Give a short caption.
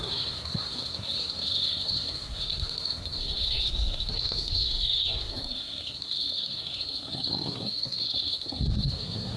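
A dense chorus of frogs, with high-pitched rapid trills and chirps overlapping continuously.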